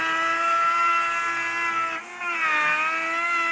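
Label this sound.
router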